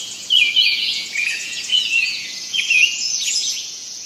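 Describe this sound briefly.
Birds chirping: many short calls sliding up and down in pitch, over a steady high hiss.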